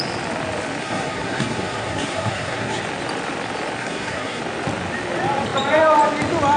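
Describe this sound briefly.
Basketball game sounds in a gym: the ball bouncing on the hardwood floor, players' voices shouting in bursts that echo in the hall, and a couple of short high sneaker squeaks.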